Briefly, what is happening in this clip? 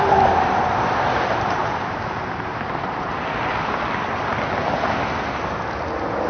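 Freeway traffic streaming past.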